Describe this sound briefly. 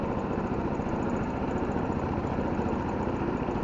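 A boat's engine running steadily at an even speed while the boat is under way.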